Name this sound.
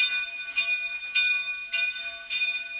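locomotive bell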